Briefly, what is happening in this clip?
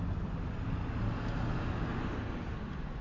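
Steady road noise of a moving van, with tyre hum and engine rumble heard from inside the cabin.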